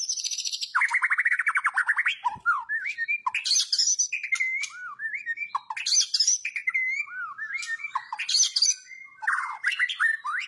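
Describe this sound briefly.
White-rumped shama (murai batu) singing loudly in an energetic, aggressive fighting-style delivery: a fast run of varied phrases, rapid trills, buzzy rattles and sharp whistles.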